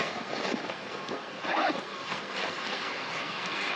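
A zipper being pulled twice: a short zip right at the start, then a longer, louder one just under two seconds in.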